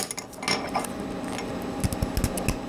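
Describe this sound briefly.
Hands handling small 3D-printed plastic arm parts: scattered sharp clicks and taps as a steel ball end and a filament pin are fitted into a printed rod, over a steady low hum.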